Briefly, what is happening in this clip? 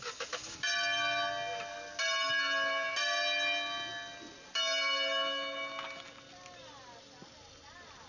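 Wheel-hung bronze church bells from a five-bell peal tuned in A, swung and rung as a funeral concerto.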